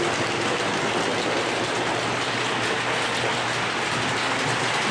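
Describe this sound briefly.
Lionel O27 model trains running on three-rail tubular steel track.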